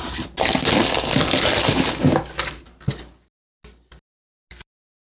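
Tear strip being pulled along a cardboard product box, a ripping sound lasting about two seconds, followed by a few light taps of the packaging being handled.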